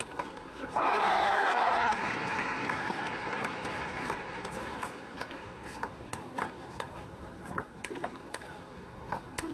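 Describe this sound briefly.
Table tennis rallies: the celluloid ball clicking sharply off bats and table over and over.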